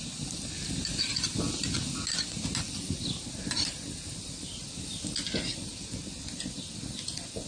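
A few faint, scattered clinks of a metal spoon against a glass, the loudest a little over two seconds in, over a low steady background noise.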